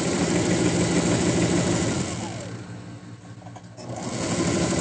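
Electric domestic sewing machine stitching a side seam at a steady speed, slowing down and almost stopping about two and a half seconds in, then speeding back up about a second later and running on.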